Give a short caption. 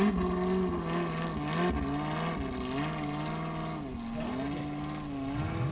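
Formula Offroad unlimited-class buggy's engine revving hard as it climbs a steep dirt slope on paddle tyres, its pitch rising and falling again and again as the throttle is worked.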